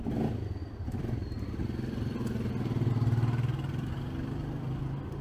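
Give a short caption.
Street traffic: motorcycles and cars passing with engines running, their rumble swelling and fading as each goes by, and a few short horn toots.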